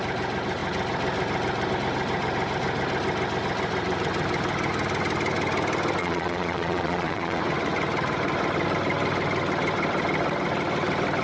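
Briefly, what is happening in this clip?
Small DC electric motor of a homemade miniature tractor running steadily, with a constant mechanical whir.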